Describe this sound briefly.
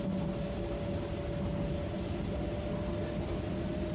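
Docklands Light Railway train running along its track, heard from inside the front car.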